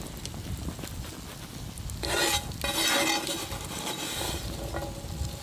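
A spoon stirring and scraping thick oat porridge in a small metal pot over a campfire, with two louder scraping strokes about two and three seconds in.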